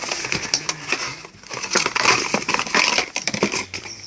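Cardboard packaging rustling and crackling as a small perfume carton is opened and its glass bottle taken out. The crackling is loudest about halfway and fades near the end.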